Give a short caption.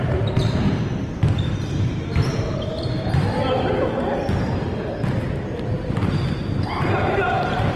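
Basketball game in a large gym: a ball bouncing on the hardwood court amid sharp knocks and players' shouted calls, echoing in the hall.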